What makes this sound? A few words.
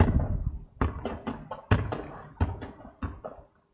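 football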